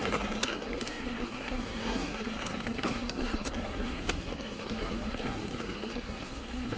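Mountain bike rolling along a dirt track: steady tyre and wind noise with scattered clicks and rattles from the bike.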